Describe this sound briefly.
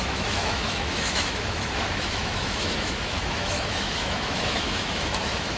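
Grain hopper wagons of a long freight train rolling past: a steady rumble of steel wheels on rail, with occasional faint clicks.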